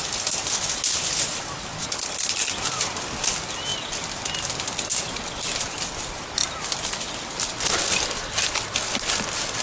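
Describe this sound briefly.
Dry twigs snapping and branches rustling as dead twigs are broken off a shrub by hand, an irregular run of sharp cracks. Faint bird chirps in the background.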